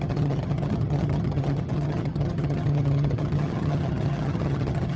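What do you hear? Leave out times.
Massed barrage of firework rockets (voladores) launched and bursting by the thousand, merging into one loud, unbroken rumble of bangs and cracks.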